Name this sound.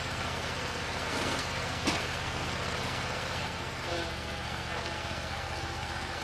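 mower engine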